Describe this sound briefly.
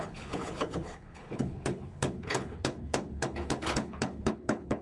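Hammering on wooden formwork.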